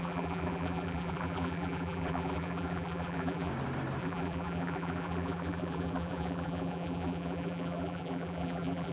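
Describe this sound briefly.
Caterpillar D9 bulldozer's diesel engine running.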